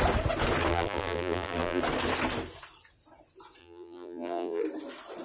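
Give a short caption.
Teddy and Kamager pigeons cooing in a small loft.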